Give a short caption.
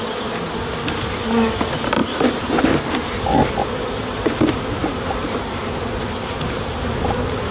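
Honeybees buzzing in a steady hum around an open nuc box after being shaken off a frame.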